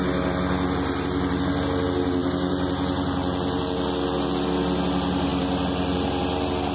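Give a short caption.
Kubota B2601 compact tractor's three-cylinder diesel engine running steadily under mowing load, with the mower deck cutting tall grass as the tractor drives past.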